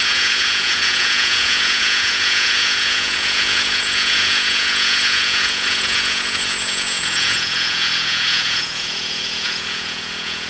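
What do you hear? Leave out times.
Wind rush over a helmet-mounted camera and a Yamaha YZ450F four-stroke single-cylinder engine running at road speed.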